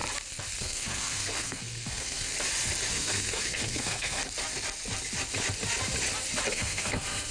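Beef chunks, onion, carrot, hot pepper and garlic sizzling in butter in a frying pan, stirred with a utensil that clicks against the pan: sautéing the meat and vegetables to caramelise them.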